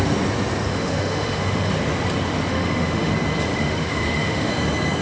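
Southern Class 377 Electrostar electric multiple unit moving slowly through the platform: a steady rumble of wheels on rail with a faint, steady high whine over it.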